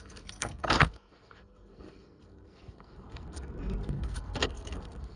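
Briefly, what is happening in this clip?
Clinks, rattles and knocks of handling as a framed solar panel is picked up and carried.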